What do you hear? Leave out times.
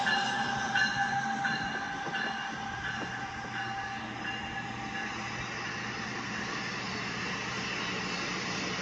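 LEGO City Passenger Train 60197 running on plastic LEGO track, its motor whirring and its wheels rattling over the track in a steady rolling noise.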